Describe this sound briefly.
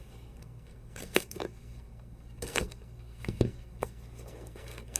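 Trading-card box and pack packaging being handled and opened.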